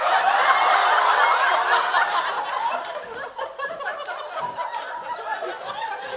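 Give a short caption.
Theatre audience laughing.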